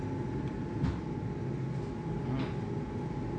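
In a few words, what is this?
ventilation fan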